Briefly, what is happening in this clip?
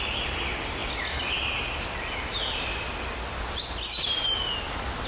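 Small birds singing.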